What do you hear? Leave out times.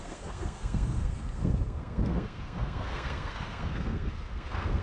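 Wind rushing over the microphone of a camera worn by a skier moving downhill, with the skis hissing and scraping over groomed snow.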